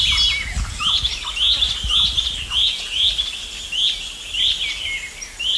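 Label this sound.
bird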